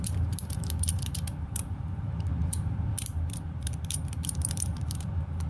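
Chain-of-cubes plastic fidget toy being twisted in the hands, its linked cubes clicking as they turn: sharp, irregular clicks, several half a second in quick runs.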